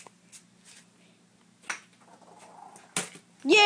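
Two short knocks, the second sharper, then near the end a child's long drawn-out shout held on one slowly falling pitch.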